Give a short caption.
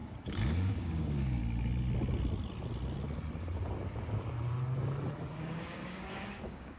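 Several high-performance cars accelerating away one after another, their engines revving up through the gears.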